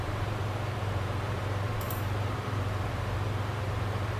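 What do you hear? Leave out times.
Steady low hum and hiss of a computer or recording setup, with about six short mouse clicks scattered through.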